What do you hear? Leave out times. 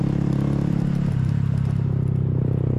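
Honda Grom's small 125 cc single-cylinder engine under way. Its pitch climbs as it accelerates and drops sharply at gear changes, several times.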